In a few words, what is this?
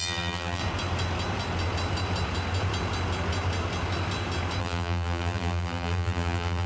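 crossing bell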